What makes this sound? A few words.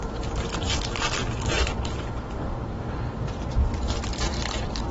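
card pack wrapper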